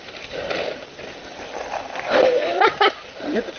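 A man's voice calling out without clear words: a drawn-out call starting a little past two seconds in, ending in two short, sharp cries.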